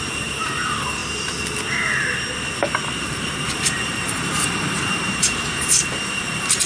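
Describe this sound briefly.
Knife clicks and taps as raw cassava roots are peeled and cut over a steel plate, with a few short bird calls and a steady high tone behind.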